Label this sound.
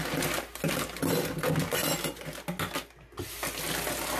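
water tap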